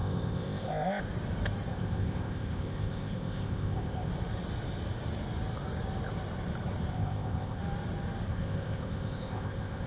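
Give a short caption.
CSX mixed freight train's boxcars and tank car rolling past, a steady rumble of wheels on the rails.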